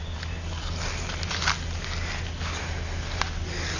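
Footsteps walking over grass and sandy ground, a few soft steps over a steady low hum.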